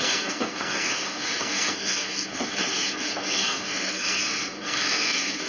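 Rags rubbing wood stain onto and off pine boards, in repeated back-and-forth wiping strokes.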